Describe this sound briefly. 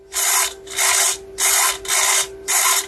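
Micro servo driving the flap rudder pushrod back and forth.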